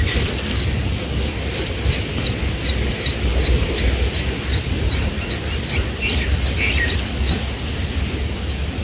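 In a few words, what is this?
bird wings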